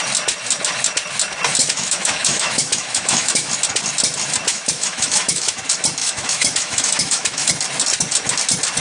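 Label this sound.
stationary engine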